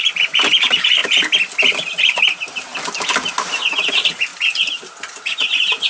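A brood of week-and-a-half-old Khaki Campbell ducklings peeping, many rapid high cheeps overlapping, with a short lull about four and a half seconds in. Scattered soft taps under the peeping.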